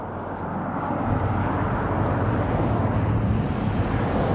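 Road noise of a pickup truck passing on the highway, a steady rush of tyres and engine that builds over a few seconds to its loudest near the end.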